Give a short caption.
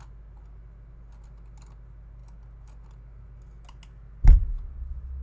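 Hands handling small tools on a hobby desk: scattered light clicks and taps.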